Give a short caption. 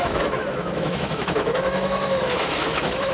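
Rally car engine running hard, its pitch climbing and dropping again and again as it revs out and shifts through the gears, over a steady rush of road and wind noise.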